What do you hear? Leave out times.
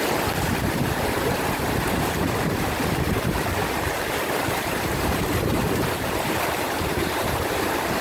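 Swift, swollen river rushing past the bank, a steady broad hiss of moving water, with wind gusting irregularly on the microphone.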